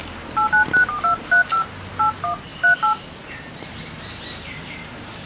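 Mobile phone keypad touch tones as a number is dialled: about ten short two-note beeps in quick succession, with a brief pause partway through.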